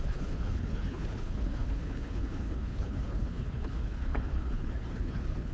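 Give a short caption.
Steady city street ambience: a continuous low rumble of road traffic.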